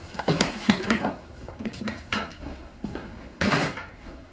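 A 1970s coffin-shaped hard guitar case being lifted and carried off, knocking and clattering several times, with the loudest bump about three and a half seconds in.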